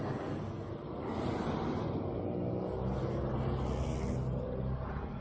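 Motorcycle engine running on the move, mixed with wind and road noise; the engine note rises in pitch from about halfway through as it speeds up.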